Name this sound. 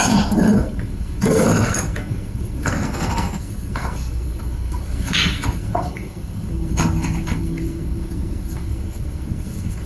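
liquid pouring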